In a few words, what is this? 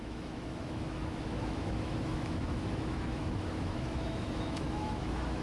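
ship engine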